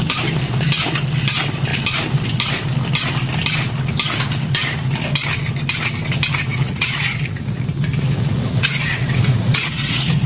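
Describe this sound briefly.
Metal spatula scraping and clattering against a large iron wok in repeated strokes as fried chicken pieces are tossed in sticky sauce, with a light sizzle. A steady low hum runs underneath.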